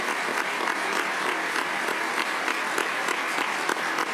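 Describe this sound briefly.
Sustained applause from a large crowd of legislators giving a standing ovation, dense and steady.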